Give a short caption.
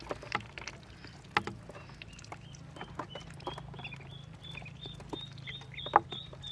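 Ducklings peeping, with two runs of quick high chirps and scattered single peeps. Their bills click and tap sharply against the plastic waterer's tray as they drink and feed.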